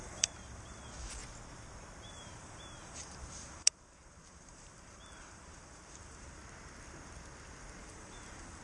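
Outdoor water ambience: wind rumbling on the microphone, with short bird chirps every second or two. Two sharp clicks, the louder about three and a half seconds in.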